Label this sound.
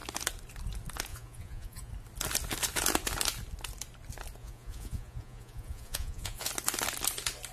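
plastic bag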